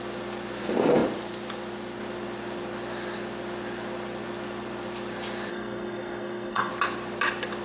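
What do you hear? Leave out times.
Metal spoon clinking and scraping against a glass baking dish as pudding is spread.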